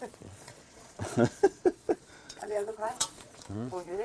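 Brief, quiet voices, with a few faint clicks as fingers crumble butter into a flatbread on a steel plate.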